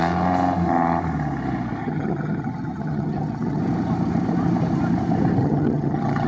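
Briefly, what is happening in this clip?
Off-road vehicle engine running.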